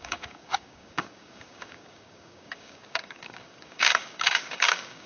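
Sporterized Lee-Enfield bolt-action rifle being handled: light clicks and rattles of the sling and action, then three sharp metal clacks in quick succession about three and a half seconds in as the bolt is worked to chamber a round before firing.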